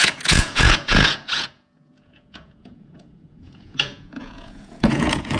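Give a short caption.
Cordless impact driver hammering in short bursts as it loosens the oil drain bolt on a small engine's crankcase, with clicks and knocks of the tool and socket between.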